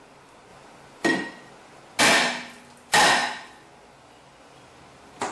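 Hammer blows on a rusted, seized rear brake rotor of a 2006 Ford Escape, knocking it loose from the hub. There are four metallic strikes; the second and third are the loudest and ring out briefly, and the last is lighter.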